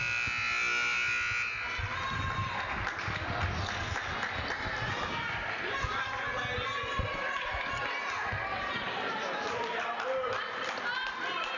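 Gym scoreboard buzzer sounding for about two seconds, signalling the end of a timeout, followed by the steady hubbub of spectators talking in the gym.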